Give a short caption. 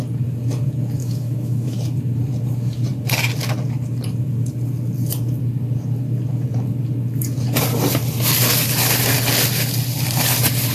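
Chewing and the rustle of paper food wrappers.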